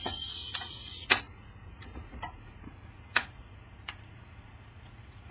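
1958 Admiral 432 record changer cycling: the record's playback hiss cuts off about a second in with a loud clunk, then the mechanism clicks twice more as the tone arm returns to its rest, over a steady low hum.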